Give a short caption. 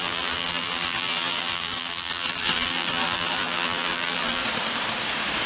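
Standard gauge tinplate toy train running around the layout: a steady rattling hum of its motor and wheels on the metal track.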